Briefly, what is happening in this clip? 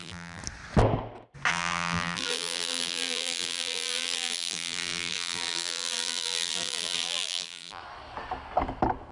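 Corded handheld power tool running over the boards of a wooden pallet.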